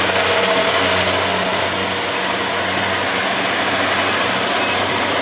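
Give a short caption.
Kubota crawler rice combine harvester running steadily, its diesel engine throbbing under the clatter of the machinery.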